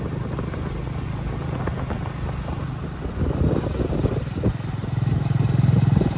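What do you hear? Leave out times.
Motorcycle engine running while riding, with wind on the microphone.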